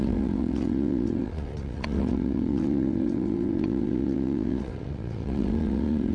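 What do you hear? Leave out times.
ATV engine running under throttle on a dirt trail, its pitch dropping briefly several times as the throttle is eased and rising again as it is opened, with a few knocks and clatters from the ride.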